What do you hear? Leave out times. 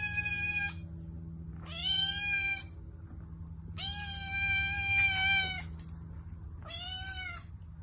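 A tabby kitten meowing over and over: about six drawn-out, high-pitched meows, each rising and falling in pitch, with a steady low hum beneath.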